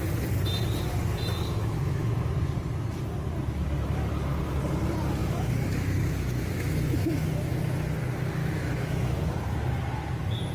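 Road traffic running steadily with a low rumble, and one brief louder blip about seven seconds in.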